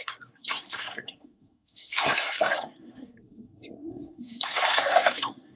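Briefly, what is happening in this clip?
Water splashing and streaming back into a plastic basin as wool skeins, soaked in water and vinegar before dyeing, are wrung out by hand. It comes in about six separate bursts with short pauses between them, one for each squeeze.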